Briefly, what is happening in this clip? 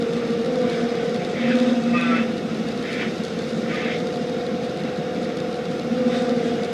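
A tugboat's diesel engine running steadily under load while pushing a barge, a constant hum with water rushing along the hull.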